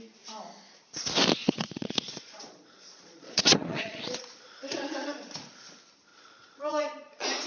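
Voices, with a quick series of sharp knocks and rattles about a second in and another single sharp knock near the four-second mark.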